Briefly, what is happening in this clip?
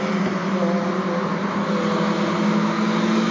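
Small four-cylinder 1300 cc touring race cars (Lada and Samara) lapping one after another, often two or more heard at once. Their engines rev up and drop sharply in pitch with each gear change, several times over.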